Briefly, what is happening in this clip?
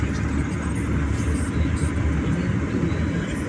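Steady road and engine noise of a car driving on a highway, heard from inside the cabin.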